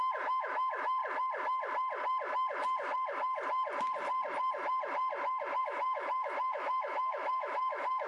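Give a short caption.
Police vehicle siren sounding loud and continuous in a fast, regular warble.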